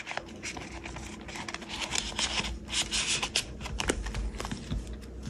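Paper envelopes and cards rustling and shuffling in the hands, with faint irregular ticks and rubs as they are sorted into a binder.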